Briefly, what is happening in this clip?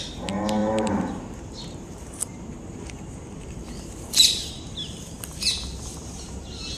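Outdoor ambience.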